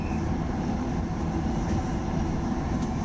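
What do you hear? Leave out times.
Iyo Railway 700-series electric train running along the line, heard from inside the car just behind the driver's cab: a steady noise of traction motors and wheels on the rails.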